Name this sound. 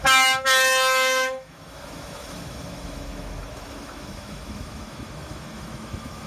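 truck horn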